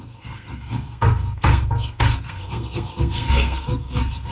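Chalk writing on a blackboard: faint, uneven scratching strokes as letters are written, starting about a second in.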